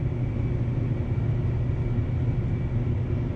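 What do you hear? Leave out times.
Light rail train running, heard from inside the car: a steady low rumble with a faint, steady high whine above it.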